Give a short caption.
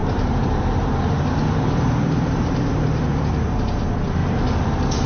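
Engine of a 1971 Crown Super Coach tandem-axle school bus running under way, heard from inside the bus cabin as a steady loud drone.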